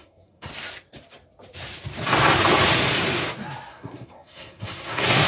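A large cardboard box holding a 125cc ATV scraping across a concrete floor as it is pushed, in two pushes: a longer one about two seconds in and a shorter one near the end.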